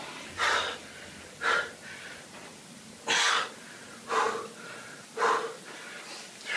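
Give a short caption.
A man breathing hard from the exertion of push-ups.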